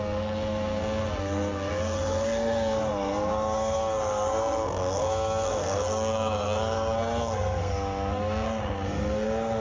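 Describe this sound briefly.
Gas engine of a radio-controlled model airplane in flight, its propeller buzz swinging up and down in pitch as it manoeuvres.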